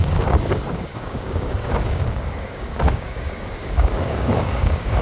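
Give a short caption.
Wind buffeting the microphone in uneven gusts over the wash of large ocean surf breaking and spreading along a rocky shore.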